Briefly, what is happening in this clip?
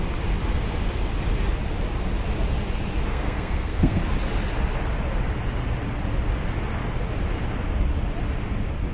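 Steady wind buffeting the microphone on the deck of a moving Staten Island ferry, over a continuous wash of harbour water along the hull.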